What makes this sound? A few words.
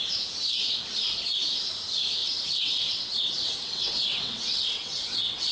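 birds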